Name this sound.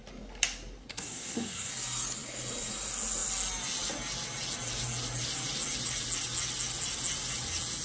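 nail drill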